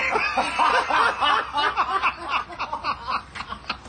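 Men laughing, breaking out suddenly and going in quick repeated bursts that ease off near the end.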